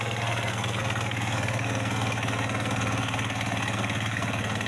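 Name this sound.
sawmill engine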